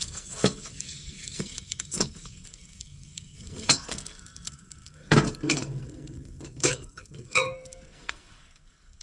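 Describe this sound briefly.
Sharp metallic clanks and clinks, some ringing briefly, from handling a cast-iron wood stove's door and an enamel pot on its top.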